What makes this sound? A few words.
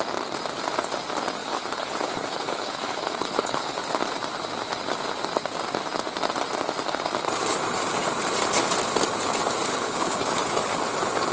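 rain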